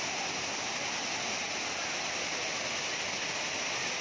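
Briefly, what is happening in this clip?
Steady rush of water from a wide, tiered waterfall and the fast, swollen river below it.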